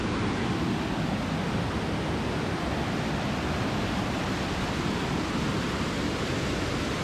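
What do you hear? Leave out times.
Steady, loud rush of fast-flowing water from a small waterfall.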